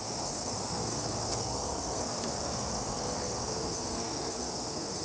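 A steady, high-pitched drone of summer insects, with rustling and crunching of grass and dry leaf litter underfoot as someone walks through undergrowth.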